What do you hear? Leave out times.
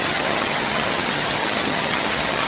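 Torrential storm rain pouring down, a steady even rush of noise.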